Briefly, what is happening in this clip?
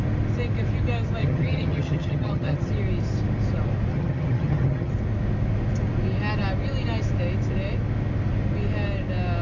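Tractor-trailer diesel engine and road noise droning steadily inside the cab at highway cruising speed, with a quieter voice in the background.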